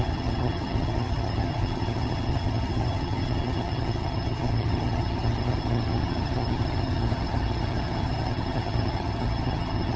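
EMD diesel locomotive's two-stroke engine running as the train approaches slowly: a steady low throb that pulses evenly a few times a second, with a thin steady high whine above it.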